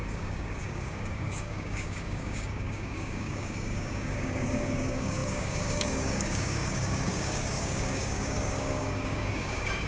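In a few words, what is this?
vehicle engine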